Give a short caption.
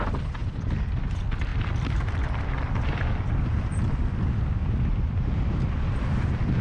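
Heavy wind rumble on a helmet-mounted camera's microphone during a fast mountain-bike descent, with scattered clicks and rattles of the tyres and bike over the rough dirt trail.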